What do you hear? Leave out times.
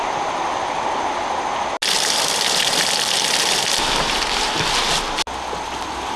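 A steady rushing hiss of outdoor water ambience.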